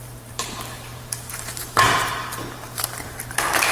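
A deck of tarot-style cards handled and shuffled by hand on a hard countertop: soft handling at first, a sharp slap of the cards about halfway through, then a run of quick crisp card flicks near the end.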